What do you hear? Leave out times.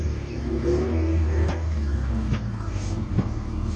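Turbocharged FA20 boxer-four in a widebody sports coupe revved several times while standing still, the engine note climbing and falling back with each blip.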